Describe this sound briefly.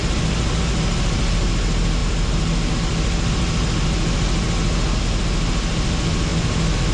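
Helicopter in flight, its turbine engine and rotor making a loud, steady drone that does not change.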